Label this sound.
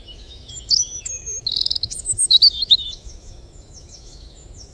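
bird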